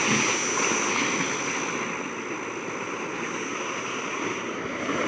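Water gushing from a pipe into a small concrete tank, splashing steadily.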